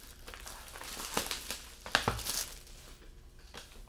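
Plastic shrink-wrap being torn and peeled off a trading-card hobby box, in several bursts of crinkling with a sharp crackle about two seconds in.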